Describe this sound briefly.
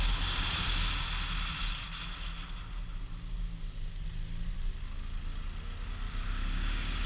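Motorcycle riding uphill, its engine running steadily under way with wind rushing over the camera microphone.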